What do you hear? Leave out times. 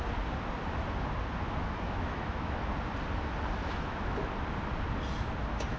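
Steady rumble of road traffic, heavy in the low end.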